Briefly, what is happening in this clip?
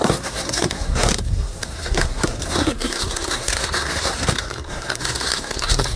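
Cardboard box flaps and packing dividers rustling, scraping and crackling as they are pushed aside and parts are handled, with many sharp little clicks throughout.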